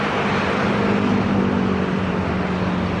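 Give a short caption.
Steady rushing jet noise from a twin-engine widebody airliner on final approach, mixed with the hum of road vehicles passing close by several times.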